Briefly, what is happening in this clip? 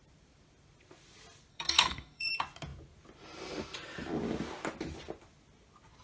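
Handling noise from the opened battery charger's circuit boards and plastic housing being moved about by hand.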